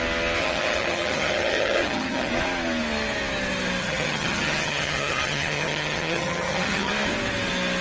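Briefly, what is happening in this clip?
Onboard sound of a 2015 Lotus E23 Formula One car's Mercedes 1.6-litre turbocharged V6 hybrid engine at race speed. The revs climb and fall again and again as it brakes into corners and accelerates out.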